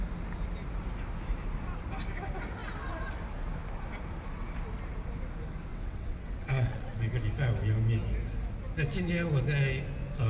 Taipei - anti–nuclear power
anti–nuclear power, in front of the Plaza, Broadcast sound and traffic noise, Sony PCM D50 + Soundman OKM II